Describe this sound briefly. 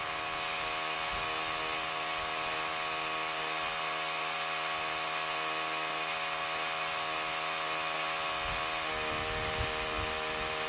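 An engine running steadily, an even hum whose pitch steps slightly a few times, with a few low thumps.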